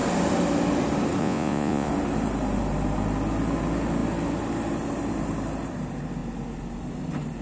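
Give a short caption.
JCB 3DX backhoe loader's diesel engine running steadily under work as the machine pushes soil with its front loader bucket and drives about.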